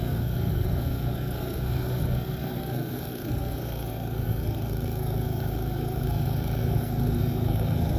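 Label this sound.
snow blower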